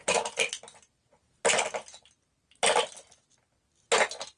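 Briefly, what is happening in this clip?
Plastic toy dishes and cups clattering and knocking as they are set into a toy sink's dish rack.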